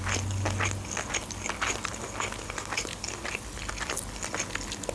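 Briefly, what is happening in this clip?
Close-miked chewing of a nori-wrapped sushi roll: a steady run of short mouth clicks and small crunches as the roll is bitten and chewed.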